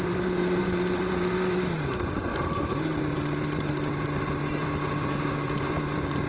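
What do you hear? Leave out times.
Sport motorcycle engine running steadily at road speed, heard through the bike's onboard camera with road and wind noise.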